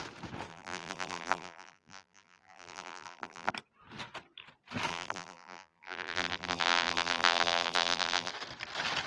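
Plastic bag of dry cat food rustling and crinkling in short bursts, then dry kibble poured into a clear plastic food tray, rattling for about three and a half seconds, with a second short pour near the end.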